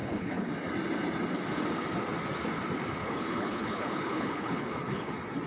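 KAI Commuter (KRL) electric train moving along the platform, its wheels and running gear making a steady, even noise on the rails.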